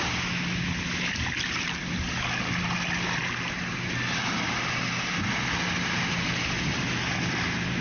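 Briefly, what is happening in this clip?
Small waves washing up and drawing back over sand right at the water's edge.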